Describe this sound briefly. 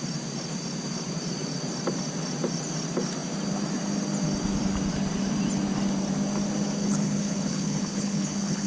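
Steady chorus of insects chirping and buzzing in a high register.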